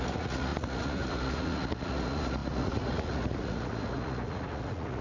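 Bass boat running at speed under outboard power: a steady low engine drone under heavy wind noise on the microphone.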